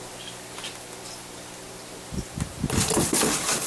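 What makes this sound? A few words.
cardboard box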